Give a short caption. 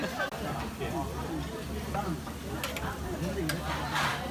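Meat sizzling on a tabletop barbecue grill under the chatter of restaurant diners.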